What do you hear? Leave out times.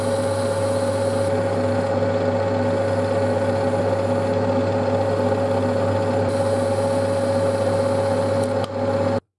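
Metal lathe running and machining a round metal bar with a cutting tool: a steady motor hum under a cutting whine.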